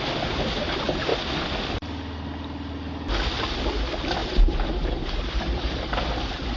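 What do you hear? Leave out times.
Wind and sea noise aboard a sailing sloop under way: waves and rushing water with wind buffeting the microphone.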